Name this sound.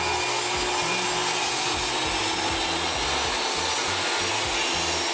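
table saw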